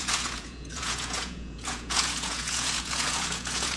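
Aluminium foil crinkling as it is folded and creased by hand to seal a packet, in three spells of rustling with short pauses between.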